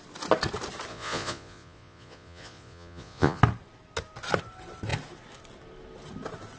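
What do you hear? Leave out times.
Cardboard box and paper packaging being handled: rustling and scraping of cardboard, with scattered knocks and taps as parts are moved about.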